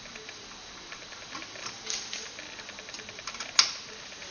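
Light clicks and rustling of hands working a 40-pin connector into an IC socket on a circuit board, with a sleeve brushing close by, and one sharp click near the end.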